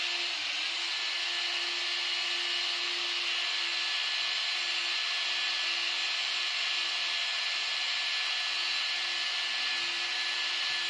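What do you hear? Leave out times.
Corded power drill running steadily as it bores into a ceramic-tiled wall, its motor note dipping now and then under load.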